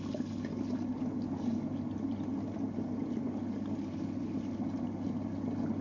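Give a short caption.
Kitchen tap running in a steady stream, splashing over hands rubbing food clean and down into a stainless steel bowl in the sink.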